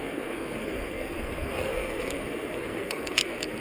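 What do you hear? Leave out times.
Steady rushing noise of wind on a helmet-mounted camera.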